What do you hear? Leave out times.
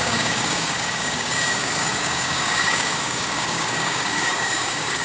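A loud, steady rushing noise with a faint high whine.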